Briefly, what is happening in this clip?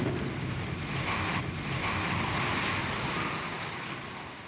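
A building collapsing in a demolition.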